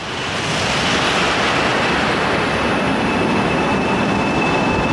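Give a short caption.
Shinkansen bullet trains passing at speed.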